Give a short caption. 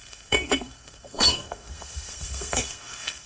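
Toy tea-set dishes clinking against each other on a small table.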